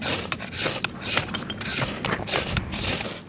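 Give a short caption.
Knife blade scraped hard down a ferrocerium fire-starter rod, striking sparks onto tinder.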